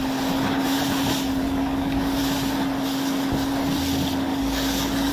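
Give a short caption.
Boat engine running steadily at speed with a constant hum, over rushing water and spray from the wake and wind noise on the microphone.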